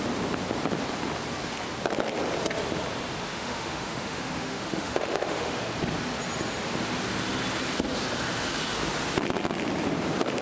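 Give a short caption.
Fireworks display: a steady barrage of launches and shell bursts, many bangs over a continuous hiss and crackle.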